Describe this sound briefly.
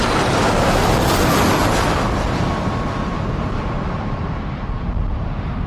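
Boeing 737 jet airliner landing and rolling out past at close range.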